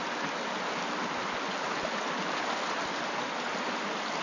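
Shallow, rocky creek water flowing steadily over stones in a riffle.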